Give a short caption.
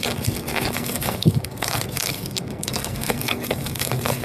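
Bubble wrap crinkling and crackling as hands handle and open bubble-wrapped parcels, with packing tape being cut and torn off. Sharp crackles come irregularly throughout.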